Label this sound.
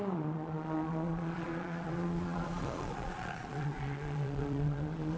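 race car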